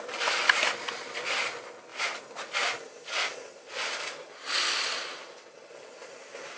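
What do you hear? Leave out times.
A run of short, irregular noisy bursts and scuffs as a propane gas burner is hooked up and handled.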